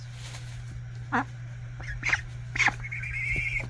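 Goslings peeping: a couple of short high peeps, then a rapid trilling peep held for under a second near the end.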